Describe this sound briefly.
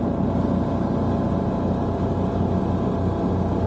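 Tracked side-by-side (UTV on snow tracks) running steadily as it drives through deep snow, its engine and track drive loud and close.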